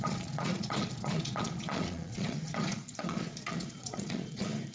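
Cumin, mustard and fenugreek seeds sizzling in hot ghee in a metal kadhai while a wooden spatula stirs them, with sharp ticks about three times a second: the tadka being tempered.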